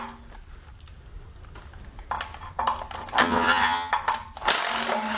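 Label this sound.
power ratchet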